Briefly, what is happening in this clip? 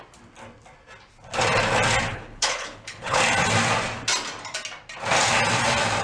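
Manual chain hoist being hauled by its hand chain.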